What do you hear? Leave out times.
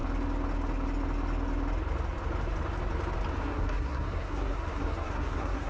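A 1975 YuMZ-6L tractor's diesel engine running steadily, with a low drone throughout.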